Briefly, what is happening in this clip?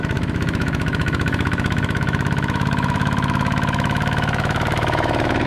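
Kubota RT155 power tiller's single-cylinder diesel engine running steadily under load, pulling a loaded trailer through mud.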